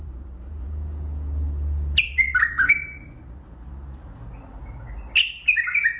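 Mandali bulbul singing two short, quick phrases of several falling notes each, about three seconds apart, over a low hum.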